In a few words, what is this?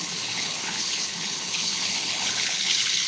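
frying pan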